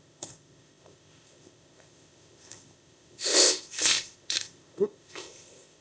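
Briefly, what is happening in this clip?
A pocket knife cutting the packing tape on a cardboard shipping box: scattered short scrapes and taps.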